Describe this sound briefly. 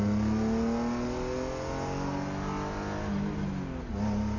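BMW E36 328i's M52 2.8-litre straight-six, running catless through a cheap muffler, accelerating hard through the gears, heard from inside the cabin.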